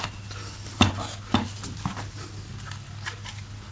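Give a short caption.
Handling noise from a plastic handheld infrared thermometer and its packaging being picked up and turned over in the hands.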